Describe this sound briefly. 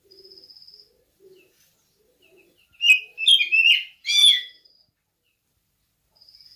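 Oriental magpie-robin (kacer) singing.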